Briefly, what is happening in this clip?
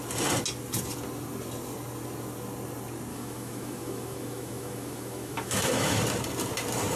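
Irregular bursts of rustling and handling noise, some with sharp knocks, over a steady low hum.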